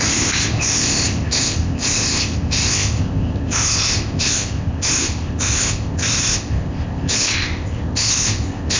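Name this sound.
spray paint can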